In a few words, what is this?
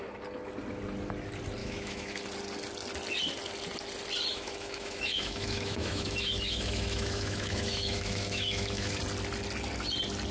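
washing machine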